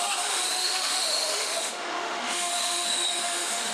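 Handheld power drill running in two bursts on fasteners at a race car's nose, its motor whine rising in pitch, with a short break about two seconds in.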